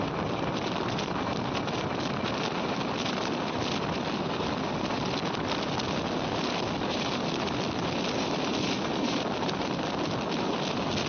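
Steady wind rushing over the microphone at the open door of a moving express train, over the running noise of the train on the track.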